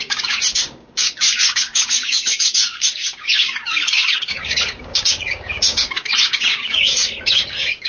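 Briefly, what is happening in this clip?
A flock of pet cockatiels and budgerigars chattering and squawking, with rapid high calls overlapping almost without a break.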